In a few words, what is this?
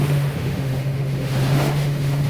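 waves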